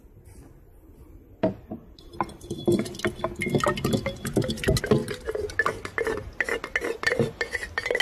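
A spoon scraping and tapping thick yogurt out of a clay pot into a glass jug: quick clinks and knocks against pot and glass. It starts with one knock about one and a half seconds in and then comes thick and fast.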